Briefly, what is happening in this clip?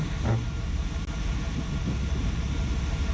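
A vintage Ford pickup on the move, heard from its bed: a loud, steady rumble with a hiss over it.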